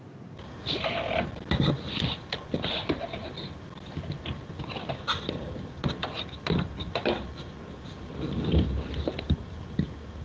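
Scattered faint clicks and knocks with short bursts of rustling, with no voice: the Skype call's audio has dropped out mid-interview, leaving only small handling noises from the stream's end.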